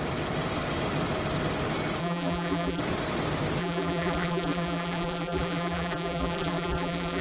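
Steady low rumble like an idling engine, with a faint steady hum above it; it drops out for an instant near the end.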